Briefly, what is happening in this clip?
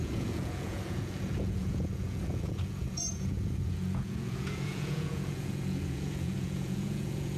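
A motor runs with a steady low drone, its pitch shifting slightly a few times.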